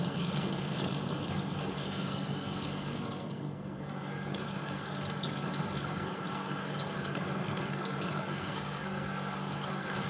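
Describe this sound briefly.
Kitchen faucet running in a steady stream into a stainless-steel sink, the water splashing over flowers being rinsed by hand.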